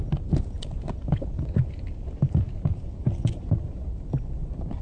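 Quail pecking and stepping on the trap board and the sandy ground: irregular soft taps and dull thumps, a few a second.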